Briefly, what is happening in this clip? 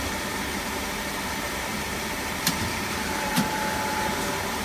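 Injection molding machine running with a steady hum, while a pneumatic take-out robot arm cycles into and out of the mould: sharp clicks and knocks, with three short bursts of air hiss.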